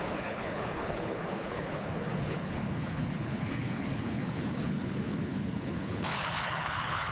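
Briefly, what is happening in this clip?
Sukhoi Su-35 fighter jet engines running as the jets taxi and take off, a steady high turbine whine over a low rumble that changes abruptly between shots.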